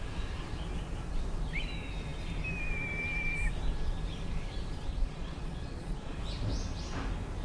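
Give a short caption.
Outdoor ambience.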